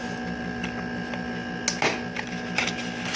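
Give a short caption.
Cardboard packaging tray being handled and worked open.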